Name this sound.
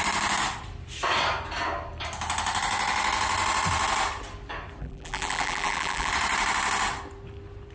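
adjusting instrument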